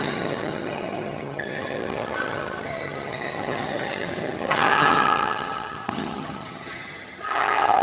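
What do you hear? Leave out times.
Badminton doubles rally in an indoor hall: sharp racket hits on the shuttlecock and players' footfalls over a steady murmur of spectators' voices.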